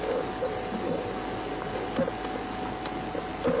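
Game-drive vehicle's engine running steadily as it creeps along at low speed.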